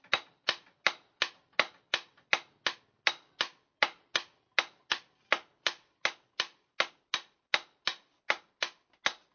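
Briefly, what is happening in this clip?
Hand hammer forging a hot steel blade blank on a steel post anvil.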